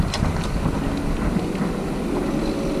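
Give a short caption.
A bicycle on a paved road heard from the rider's action camera: wind buffeting the microphone over a steady riding rumble. A few sharp clicks from the bike break through.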